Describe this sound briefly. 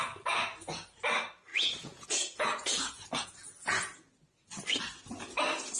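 Pug puppy barking and yipping in short bursts as it plays with a stuffed toy.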